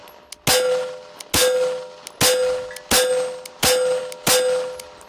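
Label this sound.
pistol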